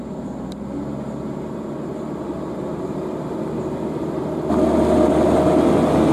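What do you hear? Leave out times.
Diesel engines of heavily laden Mitsubishi Fuso Canter trucks, loaded with oil palm fruit bunches, running under load as they crawl along a rough dirt road.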